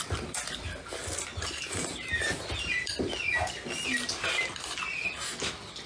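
Close-miked eating: chewing with chopsticks clicking against a bowl. Several short, high squeaky chirps come in the middle.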